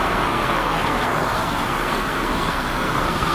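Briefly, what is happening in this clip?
Steady outdoor background noise: an even rushing hiss with a low rumble underneath and a few faint ticks.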